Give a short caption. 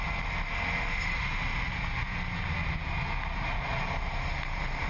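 Steady wind rush and road roar on a camera mounted low on the front bumper of a Subaru WRX STi at track speed. Under it the car's turbocharged flat-four engine is faint, its pitch rising and falling now and then.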